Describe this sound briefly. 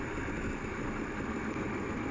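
Dirt bike engine running at road speed, with wind rushing over the helmet-camera microphone.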